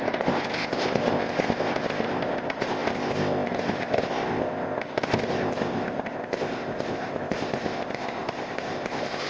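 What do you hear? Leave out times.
Aerial fireworks display: a continuous barrage of shell bursts and crackling reports, one bang hard on the next with no pause.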